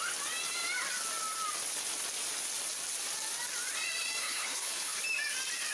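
Steady rain falling on a paved alley with water splashing onto the pavement. Children's high voices call out three times over it.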